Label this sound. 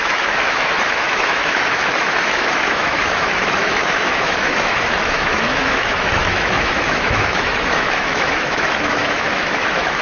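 audience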